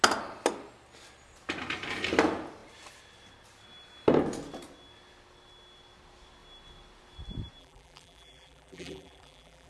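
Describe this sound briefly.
Framing lumber being handled and set into place on a wooden stair: irregular wooden knocks, thunks and scraping.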